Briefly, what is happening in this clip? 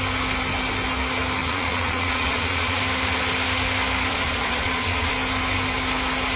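Small electric blender with a top-mounted motor running continuously, blending cashew nuts and water into cashew milk. It gives one steady, even hum.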